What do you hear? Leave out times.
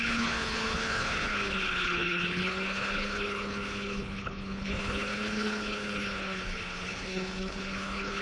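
Snowmobile engine running under throttle while riding in deep snow.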